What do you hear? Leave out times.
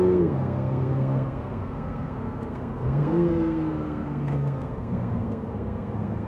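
Inside the cabin of a 2023 Subaru BRZ with an automatic transmission: the engine pulls under acceleration over a steady drone and tyre road noise.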